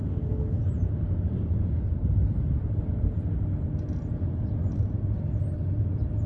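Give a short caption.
Double-stack intermodal freight train rolling slowly past: a steady low rumble of wheels and cars on the rails.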